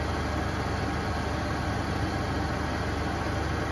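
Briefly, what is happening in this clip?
Toyota Land Cruiser's 1FZ-FE inline-six petrol engine idling steadily.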